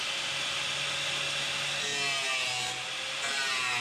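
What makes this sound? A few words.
angle grinder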